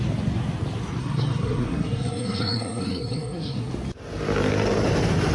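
Street noise: a steady low rumble of traffic, with a faint high thin tone in the middle, growing louder after an abrupt change about four seconds in.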